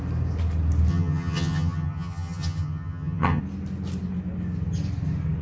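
Orange slime with water beads mixed in, squeezed and kneaded by hand, giving wet squishing with small sticky clicks and crackles. A louder short pop comes near the end as the slime is pressed flat on the table.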